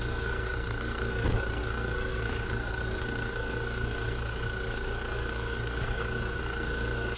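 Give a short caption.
Pressurized spray hissing in short blasts, aimed into a carburetor's jets and passages to clear them.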